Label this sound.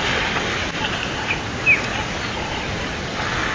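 bird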